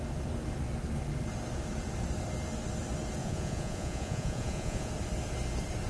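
Taiwan Railways E200-series electric locomotive pulling slowly away from a stop with its train: a steady low rumble with a faint steady hum over it.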